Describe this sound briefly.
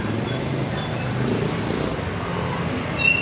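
Steady city street ambience of passing traffic.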